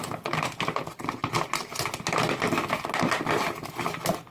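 Plastic pouch of frozen blueberries crinkling and crackling in irregular bursts as hands grip and tug at its top, struggling to tear it open.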